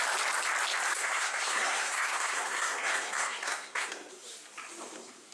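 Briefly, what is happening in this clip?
Audience applauding.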